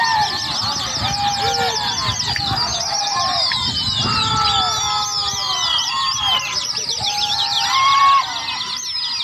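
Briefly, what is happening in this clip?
A crowd of men whistling and calling out at a large flock of just-released pigeons: many shrill, warbling whistles overlapping with rising-and-falling shouted calls.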